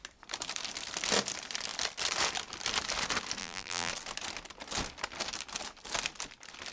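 Plastic anti-static shielding bag crinkling and rustling in irregular bursts as a computer motherboard is eased out of it by hand.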